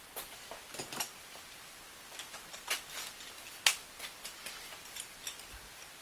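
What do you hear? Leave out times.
Scattered light clicks and taps of small wooden pieces and tools being handled on a workbench.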